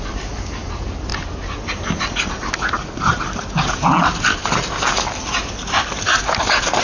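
A Lakeland terrier and a Plummer terrier pup play-fighting, making short growling and yapping noises, loudest about three and a half seconds in, among a run of short sharp clicks.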